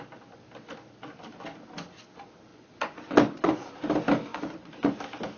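Plastic knocking and rattling as a side-mounted speaker is worked onto the casing of a Packard Bell CRT monitor: a few faint clicks, then a cluster of louder knocks and rattles about two and a half seconds in.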